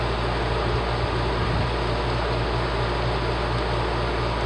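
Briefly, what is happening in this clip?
Model coal train's cars rolling past on the track: a steady whirr of wheels on rail over a low, even hum.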